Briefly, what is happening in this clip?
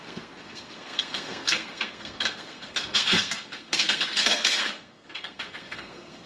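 Hand tool scraping and rubbing on a steel frame in short, scratchy bursts, with a few clicks.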